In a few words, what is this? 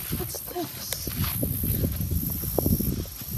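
footsteps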